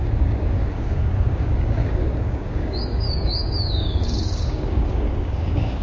Cl., Bogotá, Colombia - Los Monjes Park
In this ambience you can hear a neighborhood park in an afternoon in Bogotá, there are a lot of birds chirping, you can hear a someone walking with a wheeled suitcase through asphalt, people talking, dogs barking, and since it is near an avenue you can hear car engines and car horns.
Región Andina, Colombia, 27 May 2021, 17:30